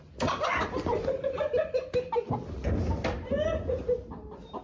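Domestic hens clucking and squawking in a run of short pitched calls, with a few sharp knocks and thuds among them.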